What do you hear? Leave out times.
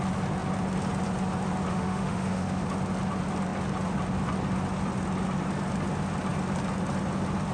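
Somkid Karnchang-built rice combine harvester running with a steady drone and held whining tones, the howling sound this maker's machines are known for.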